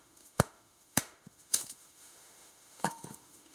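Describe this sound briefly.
Sharpened steel blade of a Cold Steel Special Forces shovel, used as a hatchet, chopping and splitting small sticks of dead wood: about fifteen sharp strikes at uneven intervals.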